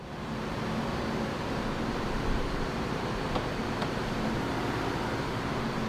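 Steady hum and rush of running machinery, fading in at the start, with a couple of faint clicks midway.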